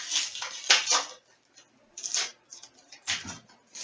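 Hockey trading cards and packs being handled by hand, heard as a handful of short, faint rustles and slides, with a light tap or two against the table.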